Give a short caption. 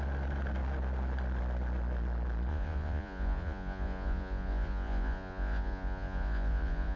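Lambretta chopper's engine running on the move, its pitch rising and falling as it revs through the ride.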